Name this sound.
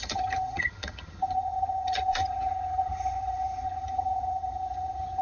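SUV engine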